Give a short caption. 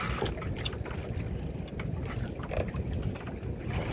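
Steady low rumble of a small fishing boat on the water.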